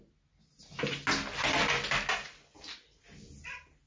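A dog and a kitten tussling: a burst of scrabbling and scuffling lasting about a second and a half, then a short, high-pitched animal cry near the end.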